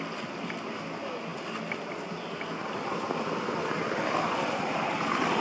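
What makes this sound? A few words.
ambient noise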